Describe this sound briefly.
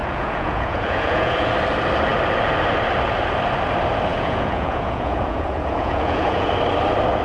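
Steady road noise of a car driving: engine and tyre noise, with a few brief high hisses along the way.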